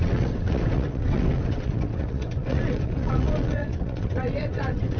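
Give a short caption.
Inside a Jelcz 120M city bus on the move: the diesel engine drones steadily under road noise, with constant rattling and clicking from the body and fittings.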